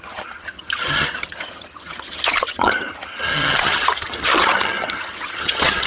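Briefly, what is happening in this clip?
Water sloshing and splashing at a pond's edge, with scattered knocks and rustling, as a dead raccoon in a trap is pulled out of the shallows and dragged up a bank of wet pine needles.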